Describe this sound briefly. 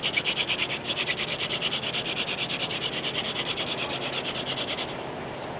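Hand-drill friction fire-lighting: a cattail-stalk spindle spun between the palms on a white poplar hearth board, making a fast, fine rasping of plant stem grinding on wood.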